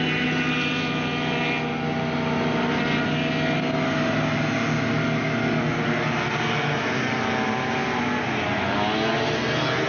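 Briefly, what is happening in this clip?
Several racing hovercraft engines and propellers running together, their pitch rising and falling as they rev and pass.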